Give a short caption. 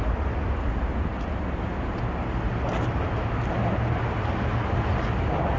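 Wind buffeting a phone's microphone: a steady, loud, deep rumble.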